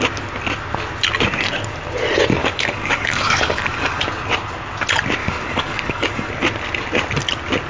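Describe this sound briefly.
Close-miked chewing and biting of fried chicken wings, a run of small wet mouth clicks with a few sharper crunches scattered through.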